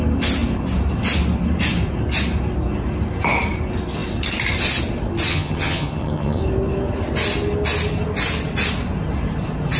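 Aerosol camouflage spray paint hissing out of the can in short bursts, one after another at roughly two a second, as a freehand camo pattern is dabbed on. A single knock falls about three and a half seconds in.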